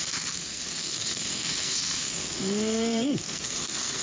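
Smoked sausage sizzling steadily as it fries in its own oil in a pan. About three seconds in, a person gives a short hum that rises in pitch.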